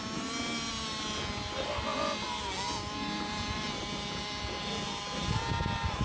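Small engine running steadily with a high buzzing whine, its pitch wavering slightly a few times. Low thumps come in over it near the end.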